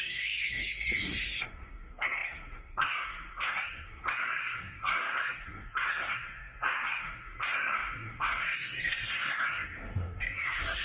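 Baby long-tailed macaque screaming in distress. It gives one long scream, then a string of short shrieks a little more than one a second, then another long scream near the end.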